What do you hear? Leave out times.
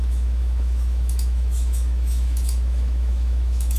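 A few faint, short clicks scattered over a steady low hum.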